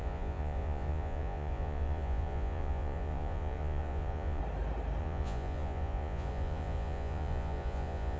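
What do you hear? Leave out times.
Diesel locomotive engine running.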